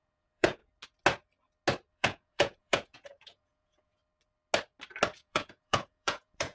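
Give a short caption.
Competition chopper of ASSAB 88 steel chopping into a hard, thick-walled bamboo stalk resting on a wooden stump.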